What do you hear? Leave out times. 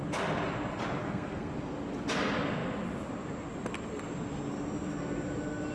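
Heavy knocks of the large lifting fittings being detached from an EF65 electric locomotive body.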